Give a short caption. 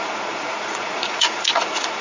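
A few light clinks and knocks as a glass beaker and a plastic funnel are set down on a lab bench.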